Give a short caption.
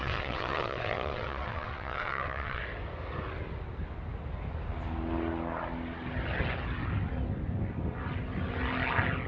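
Pitts Special aerobatic biplane's piston engine and propeller droning through aerobatic manoeuvres, the pitch rising and falling as power and distance change.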